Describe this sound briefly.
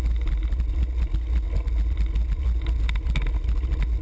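Wind rumble and road vibration on a bicycle-mounted action camera's microphone as the bike rolls along, with scattered knocks and rattles from the road and cobblestones.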